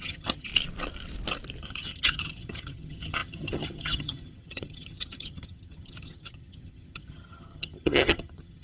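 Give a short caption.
Close-miked chewing of soft mushrooms coated in thick spicy sauce: wet, sticky mouth smacks and squelches.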